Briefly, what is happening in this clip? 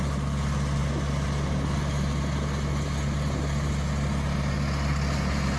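Ride-on trencher's engine running steadily while its digging chain cuts a narrow trench for a fiber optic cable, with an even low hum and no change in speed.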